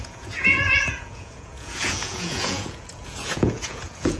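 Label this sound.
cat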